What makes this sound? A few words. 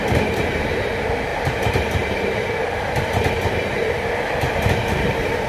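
train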